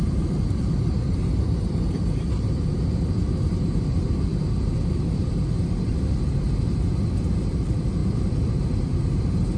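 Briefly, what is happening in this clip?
Steady, loud low rumble with no pauses or changes.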